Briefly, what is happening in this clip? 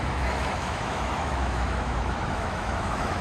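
City street traffic: a car passing, its tyre and engine noise swelling and fading.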